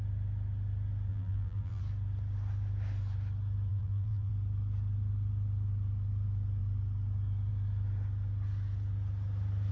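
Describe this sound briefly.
Mercedes-AMG A45's 2.0-litre turbocharged four-cylinder engine idling steadily, an even low hum.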